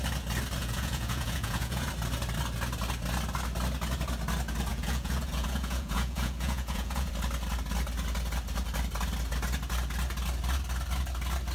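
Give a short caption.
Freshly rebuilt small-block Chevrolet V8 in a 1979 Camaro Z28, heard on its first run after the rebuild.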